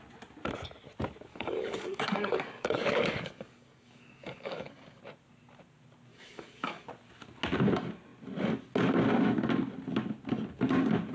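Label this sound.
knocks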